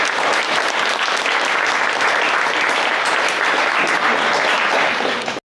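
Audience applauding: dense, steady clapping that cuts off abruptly near the end.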